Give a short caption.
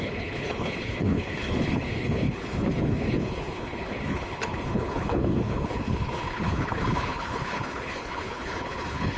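A JR 485 series electric train running past, with uneven low knocks from its wheels along the track.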